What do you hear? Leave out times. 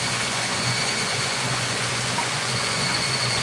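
Eel fillets sizzling on a wire grill over a charcoal fire: a steady hiss. A high trilling call comes and goes behind it.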